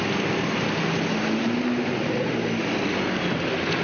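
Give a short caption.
Sports car and motorcycle engines accelerating past one after another. The engine notes keep rising and dropping as they change gear.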